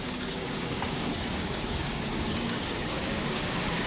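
Steady sizzling of food frying in the wells of a cast-iron multi-well pan on a gas burner.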